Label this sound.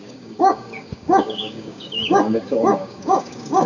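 dog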